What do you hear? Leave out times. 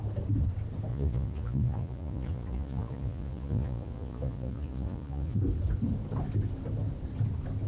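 Water slapping against a boat hull: irregular low thumps and small knocks over a steady low rumble.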